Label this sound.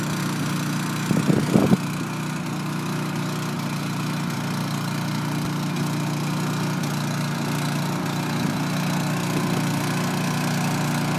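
small gas engine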